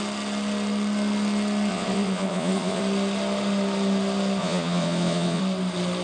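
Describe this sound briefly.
Turbocharged diesel pickup truck under full load pulling a sled.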